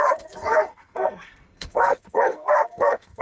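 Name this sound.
dog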